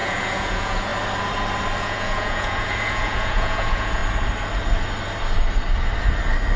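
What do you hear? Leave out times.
Class 387 electric multiple unit pulling away and accelerating, its traction motors giving a whine of several steady tones that fades as the train draws off, over wheel-on-rail rumble.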